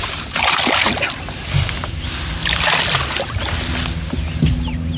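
Two short bursts of water splashing, about a second in and again around three seconds, as a hooked bass thrashes during the fight. From about four seconds on, the boat's bow-mounted electric trolling motor runs with a steady low hum.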